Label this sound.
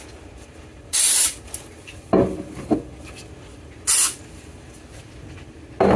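spray can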